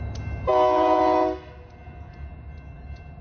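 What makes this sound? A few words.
train horn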